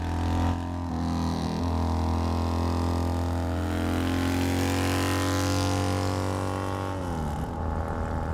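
Custom bobber motorcycle's engine running at a steady cruising speed, then dropping in pitch about seven and a half seconds in as it passes by or eases off.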